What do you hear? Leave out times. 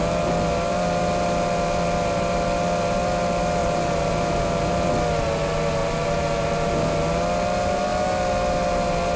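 Parrot quadcopter's electric motors and propellers whining steadily, heard from on board: several close tones that waver and dip slightly in pitch as the drone changes speed.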